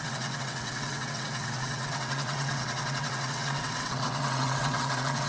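Riviera & Bar Pro 'Le Boss' countertop blender running on its beat setting, whipping egg yolks, mustard, lemon juice and olive oil into mayonnaise: a steady motor hum with a whirring rush over it, cutting off abruptly at the end.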